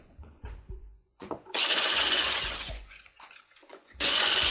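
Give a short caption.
Electric hand mixer with a whisk attachment beating flour into cake batter in a bowl, switched on in three runs.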